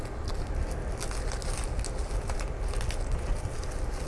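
A plastic bubble mailer crinkling as it is pressed flat and opened by hand, with scattered sharp crackles.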